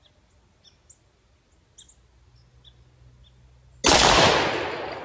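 A single pistol shot from a Thompson Center Contender with its 12-inch ported 32-20 Winchester barrel, about four seconds in, with a sharp crack followed by an echo that fades over about a second and a half. Faint bird chirps come before it.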